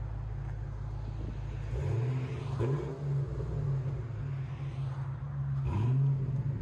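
A 1995 Ford Mustang GT's 5.0 L V8 through an X-pipe and Flowmaster Super 10 mufflers. It idles with a deep, steady note, then is revved in short blips about one and a half seconds in and again about five and a half seconds in.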